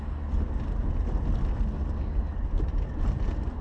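A moving car heard from inside the cabin: a steady low road-and-engine rumble with a noisy hiss of wind and tyre noise over it.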